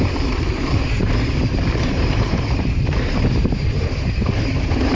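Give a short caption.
Wind buffeting the microphone, with the rumble of mountain bike tyres rolling fast over loose dirt and gravel; a few brief lulls.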